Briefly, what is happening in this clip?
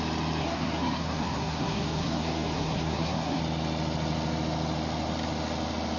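Straight-piped six-cylinder diesel engine of a Ford TW-25 tractor running steadily under load, pulling a four-furrow Kverneland plough through the ground.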